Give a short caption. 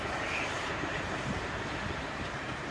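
Steam-hauled passenger train running: the steam locomotive working and the coaches rolling over the rails, a steady rumble.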